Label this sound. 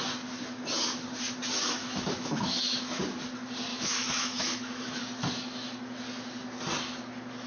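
punching bag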